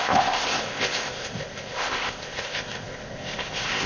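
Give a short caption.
Paper towel crinkling and rustling as a hydraulic steering-cylinder part is wiped clean by hand.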